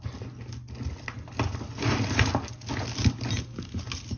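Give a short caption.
Gold-tone metal link chain necklace jingling and clinking as it is handled and pulled out of a pile of jewelry, with many small clicks of the links.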